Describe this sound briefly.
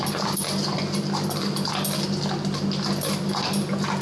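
American bulldog chewing and gnawing a twisted bully stick.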